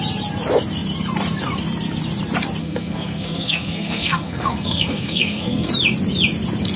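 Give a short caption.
Chicks peeping.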